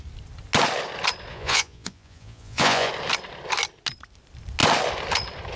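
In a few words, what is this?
lever-action rifle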